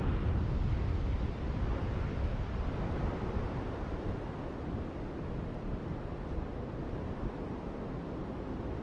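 Ocean surf washing steadily onto a beach, with wind rumbling on the microphone.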